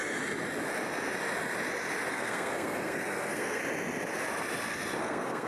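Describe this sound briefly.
Zip line trolley's pulleys running along the steel cable, a steady whirring hiss, mixed with wind rushing over the microphone.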